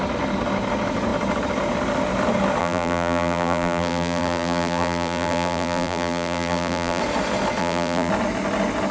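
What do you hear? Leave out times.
Milling machine running steadily with an edge finder in the spindle, a steady hum with a few held tones.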